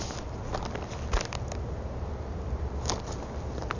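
A raccoon biting and tearing at a plastic zip-top bag: irregular crinkling and crackling of the plastic with sharp clicks now and then.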